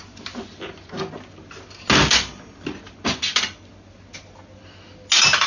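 Clicks and knocks of parts and cables being handled inside the open sheet-metal chassis of a flat-screen TV being taken apart, with two loud clatters, one about one and a half seconds in and one near the end.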